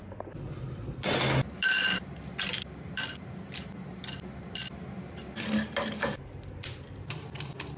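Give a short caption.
Kitchen sounds in quick succession.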